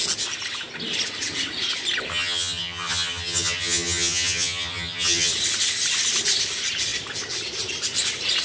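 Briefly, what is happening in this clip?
A flock of budgerigars chattering and chirping continuously, many birds at once, as they crowd together to feed.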